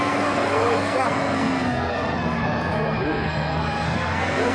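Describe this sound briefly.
Valtra tractor's diesel engine working under load, hauling trailers loaded with sugarcane.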